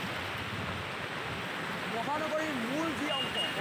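Steady rushing noise of heavy rain and floodwater on a city street, with a person speaking from about halfway in.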